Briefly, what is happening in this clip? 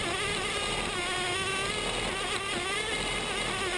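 Traxxas T-Maxx's two-stroke nitro engine running hard as the truck is driven, heard close up from on board: a steady high-pitched buzz whose pitch wavers and briefly climbs as the throttle changes.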